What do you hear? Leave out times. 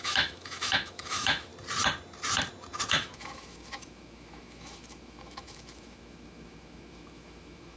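A knife cutting apples on a wooden cutting board.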